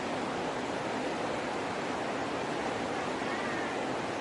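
A steady, even rushing noise that does not change or break.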